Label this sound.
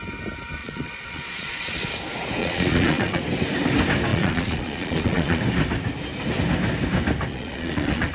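train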